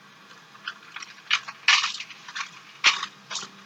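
Scallops sizzling in hot oil in a frying pan as they are laid in one at a time: a scattered series of faint, short crackles, loudest about two and three seconds in.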